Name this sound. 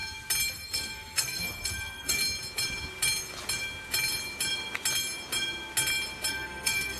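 crossing bell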